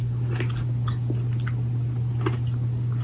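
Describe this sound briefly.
A person chewing a bite of a Reese's peanut butter cup with potato chips in it, with many small irregular crunches from the chips. A steady low hum runs underneath.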